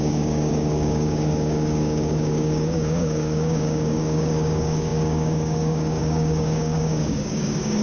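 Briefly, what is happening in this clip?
KTM 890 parallel-twin engine of a sidecar racing outfit running hard at high revs, heard onboard, its pitch stepping a few times as it changes gear.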